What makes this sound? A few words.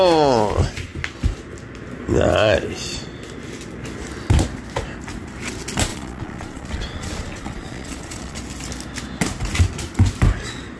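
vocal call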